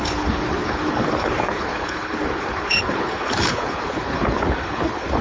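Riding electric scooter: wind buffeting the microphone over a steady road rumble, with scattered knocks and rattles. A brief high beep sounds about three seconds in.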